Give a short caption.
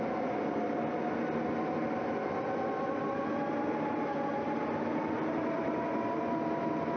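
Case 1150M crawler dozer heard from inside its very loud cab: the diesel engine and drivetrain run steadily with a whining tone.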